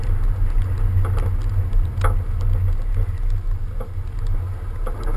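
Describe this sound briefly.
BMW 335d driving over packed snow, heard through a camera mounted on the outside of the body: a steady low rumble of wind buffeting and tyres on snow. Scattered sharp ticks of snow and ice are thrown against the bodywork.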